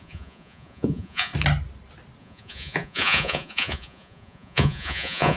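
Scissors snipping a piece of twine and being handled on a tabletop, then card stock sliding and tapping on the table: three clusters of short clicks and rustles.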